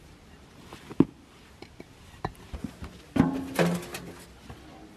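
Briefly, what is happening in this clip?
Old bricks being knocked together and set down by hand.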